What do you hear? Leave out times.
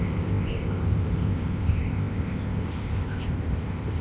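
Outdoor ambience: a steady low rumble.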